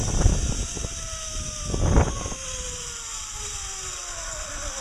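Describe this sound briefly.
Zip-line trolley pulleys running along the steel cable, a whine whose pitch falls steadily as the rider slows toward the landing.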